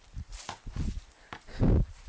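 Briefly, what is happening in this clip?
A short cry that falls in pitch just as the shot goes up.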